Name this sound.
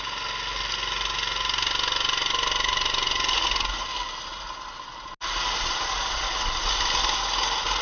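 mini bike engine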